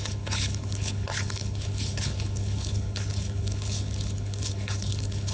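Fingers squeezing and kneading a thick, grainy tandoori masala paste on a steel plate: scattered small squelching and crackling clicks, with a slightly louder click near the end. A steady low hum runs underneath.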